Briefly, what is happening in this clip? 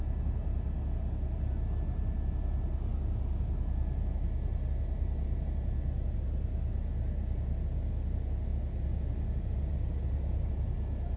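Helicopter in flight, heard from on board: a steady, loud drone of rotor and engine with a heavy low rumble and a faint high steady whine, unchanging throughout.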